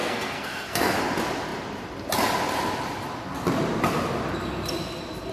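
Badminton rackets striking the shuttlecock during a doubles rally: about five sharp hits, a second or so apart, each followed by echo from the large hall.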